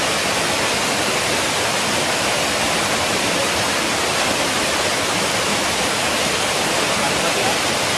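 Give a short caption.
Steady rushing of a waterfall in full flow, an even wash of water noise.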